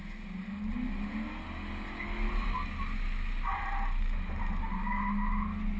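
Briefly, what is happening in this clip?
Car engine floored for a skid-pad spin.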